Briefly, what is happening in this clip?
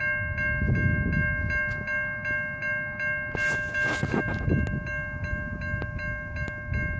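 Level-crossing warning bell ringing steadily as a CN freight train runs past with a low rolling rumble.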